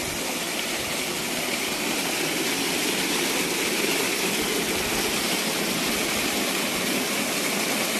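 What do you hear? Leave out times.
Water gushing from a solar-powered pump's outlet pipe and splashing into a concrete tank.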